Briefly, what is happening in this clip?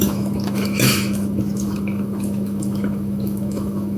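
Forks clinking and scraping on dinner plates during a meal, in scattered light taps with a few sharper clinks, and some chewing. A steady low hum runs underneath.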